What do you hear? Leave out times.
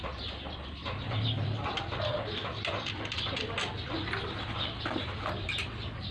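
Irregular sharp metal clicks and clinks of hand tools and loose bolts as the bolts on a scooter's engine side cover are undone and set down one by one.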